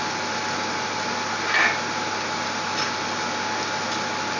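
Onions and spices sizzling in a steel saucepan on the hob, a steady hiss, with one short knock about two seconds in.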